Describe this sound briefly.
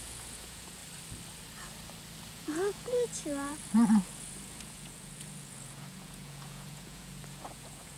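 Grasshoppers chirring.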